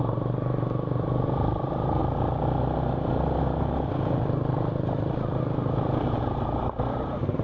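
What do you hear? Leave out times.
Yamaha motorcycle engine running steadily while riding along a dirt trail, heard close up from the rider's seat.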